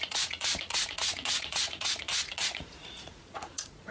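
Hand-pumped bottle of mattifying makeup setting spray misting onto the face in a quick run of short hisses, about five a second, stopping a little before three seconds in.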